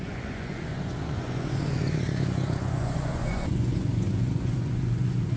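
A motor vehicle's engine running steadily, getting louder about one and a half seconds in.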